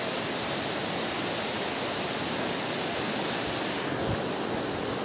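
Fast-flowing muddy floodwater rushing over a road and fields, a steady loud rushing noise.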